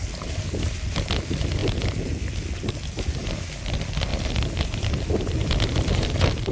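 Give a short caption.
Mountain bike rolling fast over a dirt trail covered in dry leaves: wind buffeting the microphone, with the tyres crackling through the leaves and scattered clicks and knocks as the bike goes over bumps.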